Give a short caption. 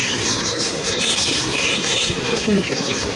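Birds chirping and twittering in short, scattered calls over a steady low hum.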